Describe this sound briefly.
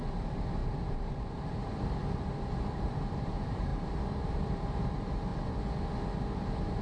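Renault Mégane RS's 1.8-litre turbocharged four-cylinder engine at full throttle near its top speed, heard from inside the cabin over heavy wind and road noise.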